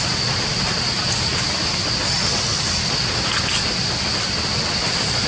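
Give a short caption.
Steady, high-pitched insect drone, unbroken, over a soft background hiss, with a few faint clicks later on.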